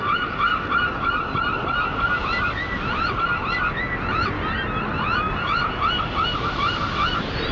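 Gulls calling over and over, a quick run of short arched cries about three a second, over a steady wash of surf; the calls stop shortly before the end.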